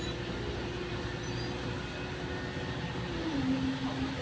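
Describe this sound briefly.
Alexander Dennis Enviro200 single-deck bus heard from inside the saloon while driving. Its engine note climbs slowly and drops back at each automatic gear change.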